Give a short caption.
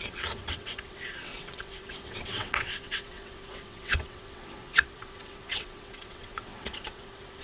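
Kitchen knife cutting the rib bones away from a spotted mackerel fillet on a plastic cutting board: faint scraping and scattered clicks and taps of the blade against the board.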